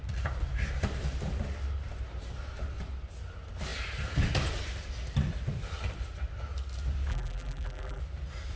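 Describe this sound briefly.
Sparring with gloves and shin guards: irregular thuds and slaps of punches and kicks landing on gloves, guards and body, with footwork on the mats.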